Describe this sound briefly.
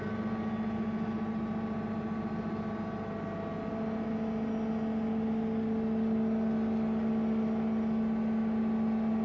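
Sherp N amphibious ATV's turbocharged diesel engine idling steadily at about 1,000 rpm, heard from inside the cabin.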